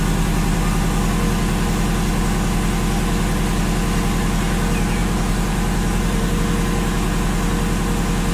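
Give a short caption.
Car engine idling steadily, heard from inside the cabin.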